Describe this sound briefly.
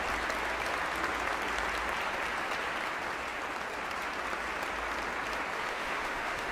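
Large audience applauding steadily in a concert hall: a dense, even patter of many hands clapping that holds for the whole stretch.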